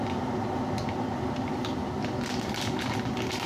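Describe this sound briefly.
A paper pouch crinkling and rustling in irregular bursts as powder is shaken out of it into a container.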